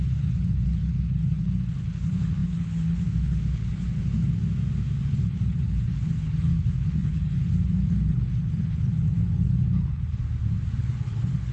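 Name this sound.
rumble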